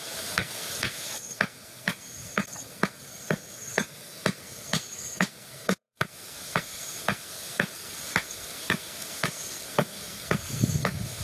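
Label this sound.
wooden stake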